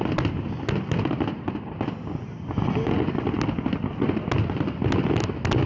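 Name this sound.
fireworks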